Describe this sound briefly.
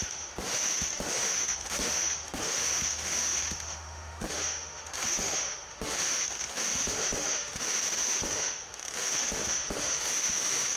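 Vivid Pyrotechnics Professor X, a 64-shot, 20 mm firework cake loaded with crackle, firing fast.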